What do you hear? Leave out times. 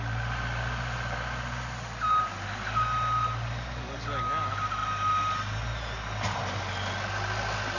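Heavy truck engine running.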